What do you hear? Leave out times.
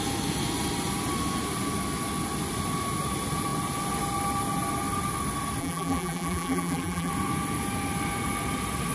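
Airliner auxiliary power unit running with a steady turbine whine and rush.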